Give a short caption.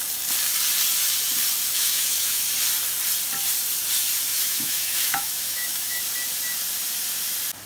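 Frozen minced pork sizzling in hot oil and garlic in a wok as it is tipped in and stirred with a wooden spatula, with a few knocks and scrapes of the spatula against the pan.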